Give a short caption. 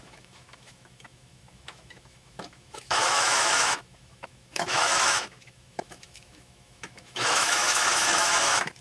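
Mini lathe machining a brass bar into a bushing.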